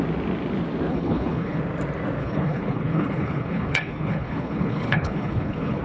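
A steady low outdoor rumble with two sharp clicks about a second apart near the middle, from a knife scraping small anchovies being cleaned by hand.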